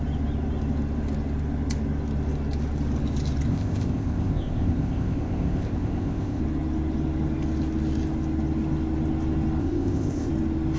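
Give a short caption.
Vehicle engine idling, a steady low hum.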